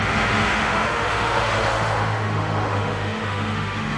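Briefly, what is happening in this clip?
Tractor engine running steadily under load while a front-mounted mulcher chops through tall grass and weeds, a low engine drone under a dense rushing whirr from the rotor.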